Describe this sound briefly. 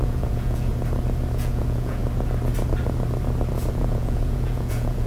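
Frigid EA 203 box fan running on low speed, heard through a microphone fixed right behind its motor: a steady electric motor hum over a low rumble, with scattered faint clicks.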